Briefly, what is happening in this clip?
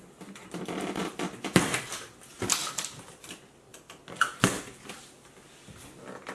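A large cardboard shipping box being opened by hand: plastic strapping and packing tape cut with a box cutter, with sharp snaps and scrapes.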